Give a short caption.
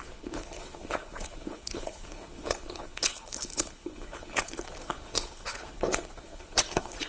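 A person biting and chewing food close to the microphone, with many sharp crunches and clicks scattered through the chewing.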